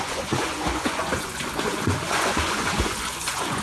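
Floodwater splashing and sloshing as a boy swims and wades through it: a run of short, irregular splashes over a steady wash of water, the loudest about two seconds in.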